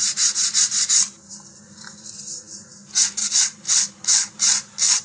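Sandpaper on a sanding tee rasping back and forth along the edge of a paper-skinned balsa fin in quick, even strokes, about five a second, smoothing the glue-hardened paper edge. The strokes stop for about two seconds partway through, then start again.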